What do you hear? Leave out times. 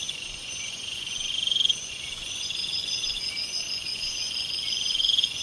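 Night-time chorus of crickets and other insects chirping and trilling.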